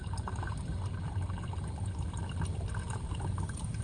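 Filtered water running from a Sawyer Mini filter on a gravity-feed line into a plastic Nalgene bottle, a steady stream filling it, over a steady low rumble.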